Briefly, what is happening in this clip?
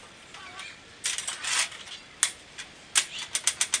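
Steel hex bolts and nuts clicking and clinking rapidly as hands work a star-shaped assembly of bolts set around a welded ring of nuts.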